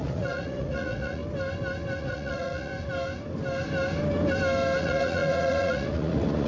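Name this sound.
locomotive horn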